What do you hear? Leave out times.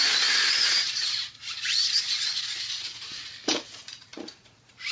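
Slot cars' small electric motors whining as they race around a plastic track, the pitch rising and falling with the throttle.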